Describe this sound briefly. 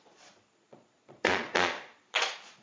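Plastic hammer striking a wooden block held against a window panel, tapping the panel back into its frame.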